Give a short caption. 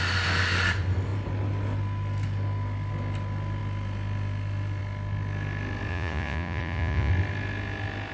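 Electric straight-knife fabric cutting machine running with a steady low hum as its upright blade cuts down through a stack of T-shirt fabric layers.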